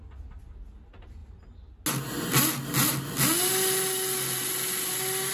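Cordless drill boring a hole into a wall, with a vacuum cleaner's nozzle held under the bit to suck up the dust. After about two seconds of quiet the loud noise starts; it comes in uneven spurts at first, and then the drill's whine rises and holds steady, until everything cuts off suddenly near the end.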